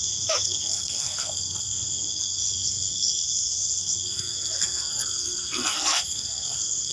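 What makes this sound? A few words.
insects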